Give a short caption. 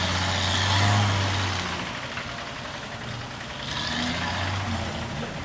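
Land Rover Series station wagon's engine running off-road through mud, its revs rising and falling.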